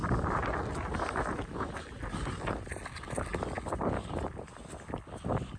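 Wind buffeting the camera microphone in the rain, with irregular thumps of footsteps on wet ground.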